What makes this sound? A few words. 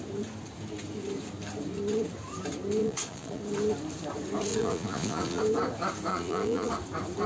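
pigeon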